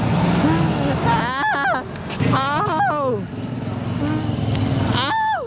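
Street traffic running steadily, cars and motorcycles passing. A person's voice calls out briefly three times.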